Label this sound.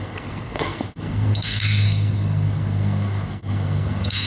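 clicker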